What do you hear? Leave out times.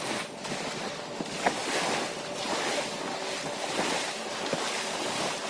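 Small surf washing up on a sandy shore, swelling and fading over and over, with wind on the microphone.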